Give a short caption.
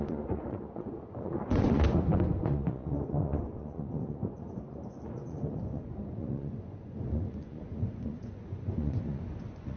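Thunder during a rainstorm.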